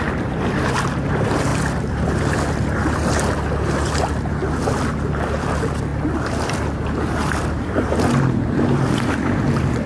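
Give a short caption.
Motor vehicle engine running as it pushes through floodwater, with water sloshing and splashing in a steady rhythm and wind buffeting the microphone.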